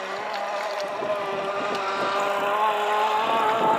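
Small petrol two-stroke engine of a radio-controlled shovel-nose gas boat running at speed on part throttle. A steady, high buzz that grows louder and rises slightly in pitch toward the end.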